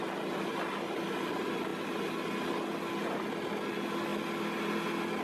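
Aktiv Panther snowmobile engine running at a steady pitch while riding at an even speed.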